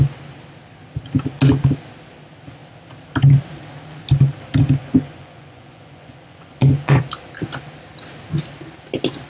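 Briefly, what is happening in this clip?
Typing on a computer keyboard.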